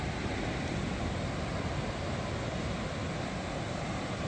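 Surf breaking and washing up a sandy beach: a steady rushing noise.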